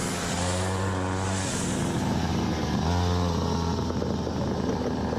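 Small engine of a child's go-kart running close by, growing louder in two spells as the throttle is opened, about half a second in and again about three seconds in, with wind rushing over the microphone.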